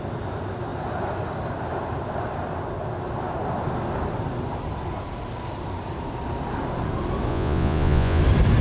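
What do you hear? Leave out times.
Jet airliner engines running with a broad rushing noise that slowly grows louder.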